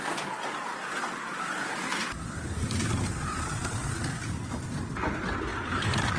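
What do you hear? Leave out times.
1:32 slot cars running on a plastic track: their small electric motors whine and their wheels and guides rattle on the lanes.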